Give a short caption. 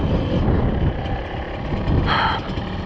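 Kawasaki KDX 220 dirt bike's two-stroke single-cylinder engine running at low revs as the bike crawls over rock.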